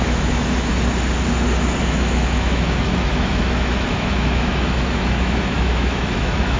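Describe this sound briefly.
1973 St. Louis-built R44 electric train of the Staten Island Railway pulling out and running away along the track: a steady rumble of wheels and motors.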